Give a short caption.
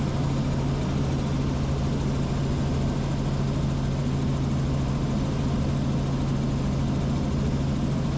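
Helicopter running steadily in flight: an even engine-and-rotor drone with a constant low hum that never changes in pitch or loudness.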